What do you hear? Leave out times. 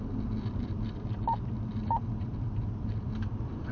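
Steady low rumble of a car driving at freeway speed, heard from inside the cabin: tyre and road noise with the engine underneath.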